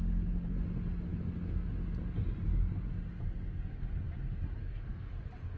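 Car driving: a steady low rumble of road and engine noise, easing off slightly toward the end.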